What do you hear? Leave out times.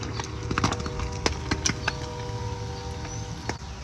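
Tilapia frying in a pan of oil over a wood fire, with a steady sizzle.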